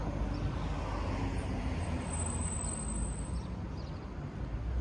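Road traffic: cars driving past on a town road, a steady low rumble of engines and tyres that swells as a vehicle goes by about a second in.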